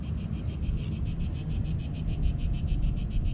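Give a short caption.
Insects chirring: a steady, high-pitched, rapidly pulsing drone, over a low rumble.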